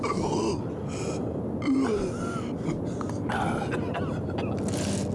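A man choking on food: a series of short gasps and strained throat sounds, the loudest a sharp gasp about one and a half seconds in.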